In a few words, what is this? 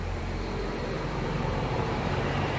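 workshop noise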